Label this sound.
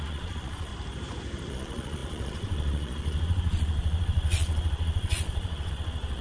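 diesel engine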